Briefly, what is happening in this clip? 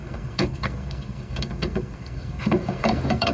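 Light plastic clicks and knocks of a car's dome-light housing and its wiring being handled and pressed into place.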